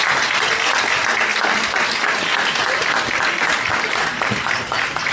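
Crowd applauding, with sharp individual claps standing out, dying down near the end.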